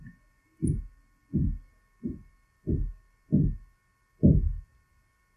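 Seven dull, low thumps in an even rhythm, about three every two seconds; the last one is the loudest.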